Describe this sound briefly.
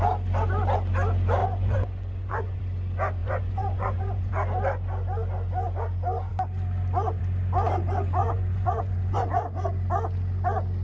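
Several dogs barking repeatedly in short bursts over the steady low running of a Ford 8N tractor's four-cylinder flathead engine.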